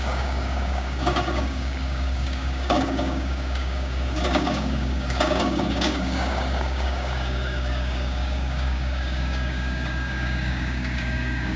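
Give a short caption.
Compact tractor's engine running steadily.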